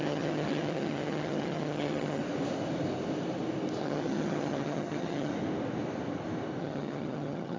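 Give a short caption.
Sinergiya-2 metro train running through a station without stopping.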